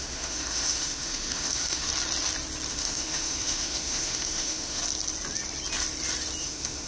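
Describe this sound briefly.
Curry paste and chicken sizzling in a nonstick frying pan, a steady high hiss, with several short bursts of quick, high chirping sounds.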